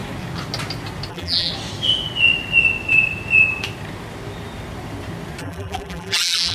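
Cucak ijo (green leafbird) calling: about a second in, a phrase of clear whistled notes, the first higher and the rest held level. Near the end comes one loud, harsh squawk, with a few light clicks scattered between.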